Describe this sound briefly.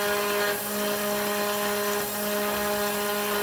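Homemade CNC router's 2.2 kW water-cooled spindle whining steadily while a 5 mm four-flute carbide end mill mills 5 mm aluminium plate in shallow 0.4 mm passes.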